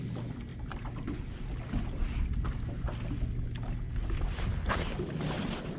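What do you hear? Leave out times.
Wind on the microphone and water lapping at a bass boat's hull.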